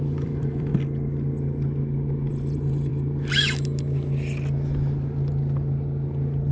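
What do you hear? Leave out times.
Minn Kota electric trolling motor running with a steady hum.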